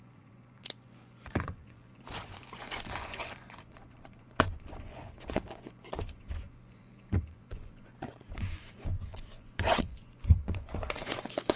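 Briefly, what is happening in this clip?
Plastic wrap of a trading-card box being torn open and crinkled by hand, in several rustling stretches, with many sharp knocks and taps as the box and cards are handled on the table. A steady low hum sits under it all.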